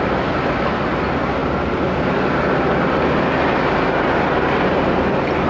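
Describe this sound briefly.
Heavy diesel plant machinery running: the steady, loud noise of excavator and screening-plant engines working material.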